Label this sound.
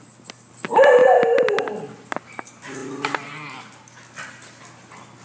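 dog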